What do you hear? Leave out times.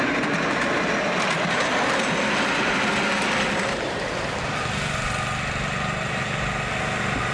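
Ridable-scale miniature trains running along the track, with a steady low engine hum under rumbling cars and background voices.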